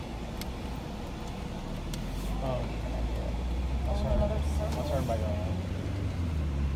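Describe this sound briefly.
Inside a moving car's cabin: a steady low rumble of engine and tyres on the road.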